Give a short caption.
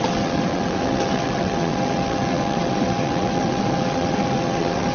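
Steady machinery hum of a hot-forging line, several steady tones over a broad noisy background, with a few faint clicks; no press blow is heard.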